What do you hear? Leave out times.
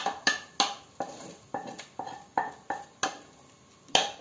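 Wooden spoon scraping thick béchamel out of a stainless-steel saucepan, with sharp knocks of the spoon against the metal pan, each ringing briefly.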